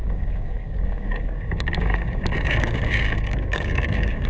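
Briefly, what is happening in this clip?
Wind blowing hard across the microphone over the rush of water along the hulls of a Hobie Cat 16 catamaran sailing fast.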